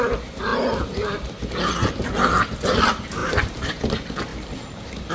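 Several dachshund puppies play-fighting, giving a string of short high-pitched yips in quick bursts.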